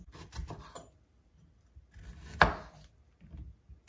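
Kitchen knife slicing the stems off strawberries on a wooden cutting board: a few light taps in the first second, then a short cut ending in one sharp knock of the blade on the board a little after halfway.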